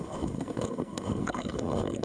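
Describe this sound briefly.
Sea water splashing and sloshing right at a camera held at the waterline as scuba divers jump in from a boat.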